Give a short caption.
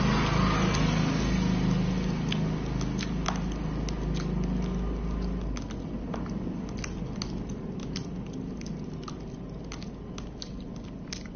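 Raw uncooked rice grains being crunched and chewed: a long run of sharp, irregular crunches.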